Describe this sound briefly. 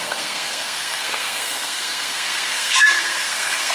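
Small steam tank locomotive approaching, with a steady hiss of steam.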